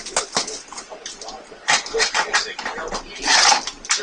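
Light handling noise: a string of small clicks and rustles, with a longer breathy rustle about three and a half seconds in.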